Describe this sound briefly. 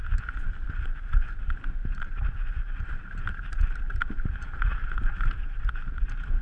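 Mountain bike ridden down a dirt trail: wind on the microphone, tyre rumble, and the bike rattling with many small knocks over rough ground. A steady high buzz runs under it.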